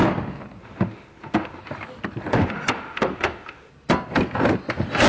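Reciprocating saw (Sawzall) running in two loud, harsh bursts: one cuts off just after the start and another starts about four and a half seconds in. Between them come scattered knocks and clicks of tools and parts being handled.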